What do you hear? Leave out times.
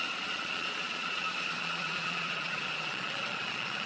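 Volkswagen 2.5 TDI straight-five turbo diesel running steadily, its engine speed shifting up and down in steps, with a steady high whine throughout.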